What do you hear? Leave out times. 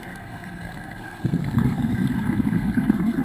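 Scuba diver breathing underwater through a regulator.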